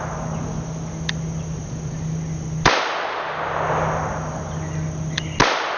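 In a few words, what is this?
pistol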